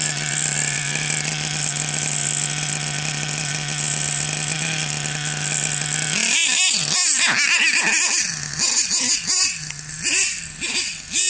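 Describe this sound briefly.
Nitro RC monster truck's Hobao Hyper 30 Turbo glow engine running steadily.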